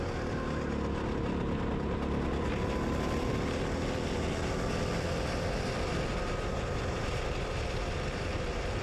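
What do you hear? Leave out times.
Go-kart engine at racing speed, its pitch rising and falling with the throttle.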